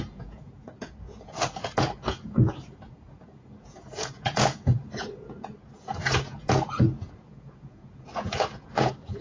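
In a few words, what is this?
clicking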